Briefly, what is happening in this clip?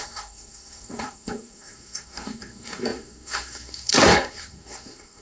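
Wooden crate being pried open with a hammer.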